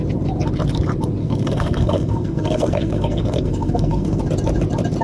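Wire whisk stirring a dry flour and brown sugar mix in a glass bowl, with many small, quick clicks and scrapes of the tines against the glass, while water is slowly poured in.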